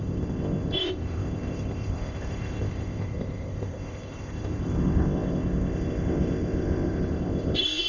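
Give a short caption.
A motor scooter's engine running while riding in town traffic, its pitch rising at times as it picks up speed. Four short vehicle horn toots cut through.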